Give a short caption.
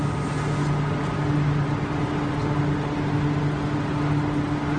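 Forge-shop noise from a 7000-ton mechanical hot forging press at work.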